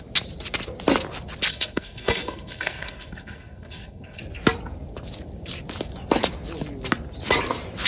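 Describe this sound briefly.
Tennis rally on a hard court: sharp pops of racket strings striking the ball.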